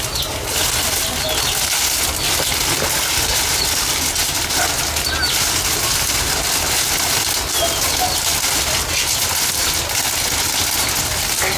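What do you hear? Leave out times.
Birds calling in the background, with frequent short rustles and light knocks of things being handled, over a steady low hum.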